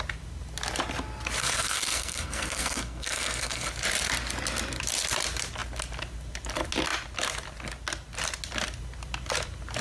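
Irregular crinkling and rustling of a paper pressing sheet and a waterproof fabric bag as hands press down hard on a heat press.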